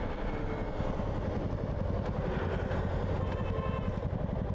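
Motorcycle engine running steadily under way, a constant low drone mixed with road noise.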